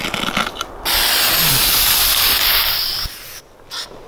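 A hiss of spray that starts sharply about a second in, holds steady for a little over two seconds, then cuts off.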